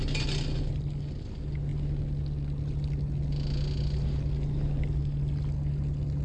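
A fishing boat's engine running steadily with an even low hum.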